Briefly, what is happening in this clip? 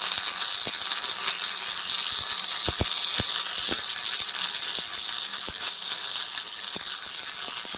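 Wire-feed welder arc crackling and sizzling steadily as a weld bead is run on steel plate, with frequent sharp spatter pops.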